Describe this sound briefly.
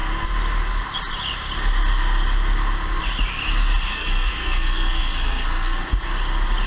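Rental go-kart being driven on the track, its motor running continuously with a low rumble and a steady, slightly wavering whine.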